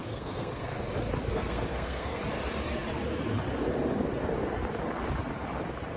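Wind buffeting the microphone of a chest-mounted camera on a moving bicycle: a steady low rumble mixed with tyre and road noise.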